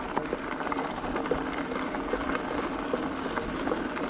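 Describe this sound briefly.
Mountain bike rolling over a gravel road: tyres crunching on loose stones while the bike rattles.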